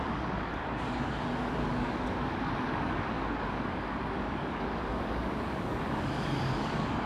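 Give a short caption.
Road traffic with buses and cars passing: a steady mix of engine and tyre noise.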